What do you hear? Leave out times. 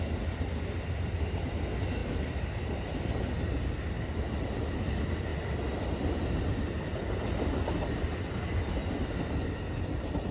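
Amtrak passenger train led by a diesel locomotive passing at speed.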